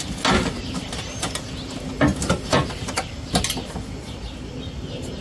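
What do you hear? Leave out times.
Scattered knocks, taps and scrapes of a sheet-metal replacement cab corner panel being handled and pressed into place against a truck cab.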